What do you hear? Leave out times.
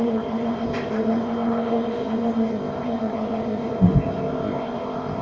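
Steady, pitched mechanical hum of the tilt table's hydraulic power unit running.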